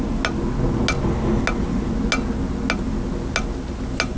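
Light, evenly paced metallic strikes with a short ring, about one and a half a second, seven in all: hammer blows on an anvil away from the microphone. A low steady hum lies underneath.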